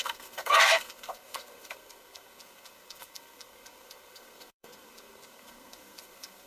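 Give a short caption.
Ornaments being hung on an artificial Christmas tree.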